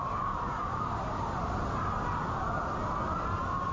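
Motorcycle engine running steadily under way, its pitch wavering slightly as the revs shift, with wind rushing over the camera microphone.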